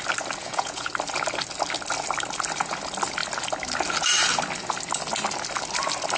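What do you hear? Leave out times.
Pot of meat and Jerusalem artichoke stew simmering, a steady bubbling with fine ticks.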